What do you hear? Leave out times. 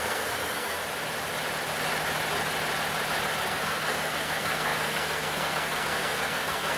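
Heavy truck's diesel engine running close by, loud and steady.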